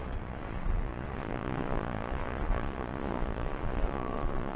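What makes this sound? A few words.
jet airliner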